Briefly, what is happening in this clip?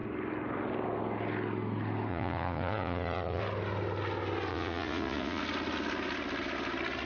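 North American B-25 Mitchell's two Wright R-2600 Cyclone radial engines droning in a low flyby.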